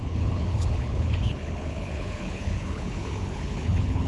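Steady low rumble of vehicle engines and road traffic, with a light click about a second in and another shortly after.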